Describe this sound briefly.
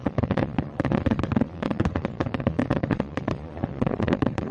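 Aerial fireworks display with shells bursting in quick succession.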